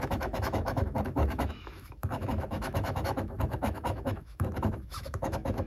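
A coin scraping the silver coating off a paper scratchcard in quick back-and-forth strokes, with a short pause about one and a half seconds in.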